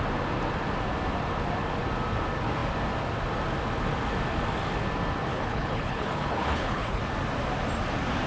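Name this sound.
traffic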